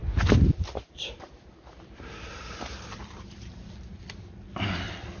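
Footsteps through a garden bed and plants rustling against the legs and hands as someone moves and reaches into the greens, with a thump about half a second in.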